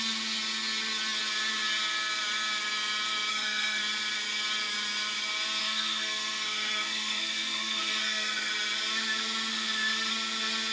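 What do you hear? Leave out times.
Handheld rotary tool with a small burr bit running at a steady high speed, grinding into a 1:64 diecast metal truck body: a continuous high-pitched motor whine.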